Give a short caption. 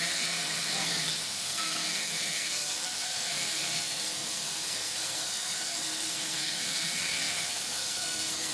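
Belt grinder running with a 440C steel knife blade held against the abrasive belt: a steady grinding hiss that grows louder several times as the blade is pressed on, over a low motor hum.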